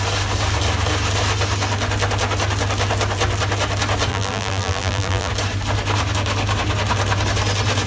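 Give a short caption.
New, stiff boar-bristle shaving brush (Omega Pro boar knot) face-lathering: the bristles scrubbing quickly and steadily through wet lather over stubble, a dense fast scratchy brushing. A steady low hum runs underneath.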